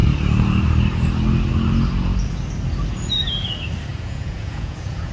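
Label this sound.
bird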